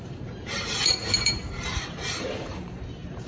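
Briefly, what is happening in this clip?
A metal fork clinking and tapping against a ceramic plate and a stainless steel tabletop: scattered light clicks and knocks.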